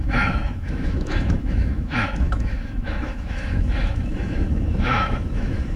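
Racing cyclist's hard, rhythmic breathing, about one loud breath a second, over a steady low rumble.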